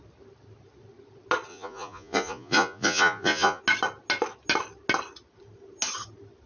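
Metal spoon clinking and scraping against a metal bowl while the last of the yogurt is scraped out: a quick run of about a dozen sharp clinks, about four a second, starting about one and a half seconds in, then one more a little later.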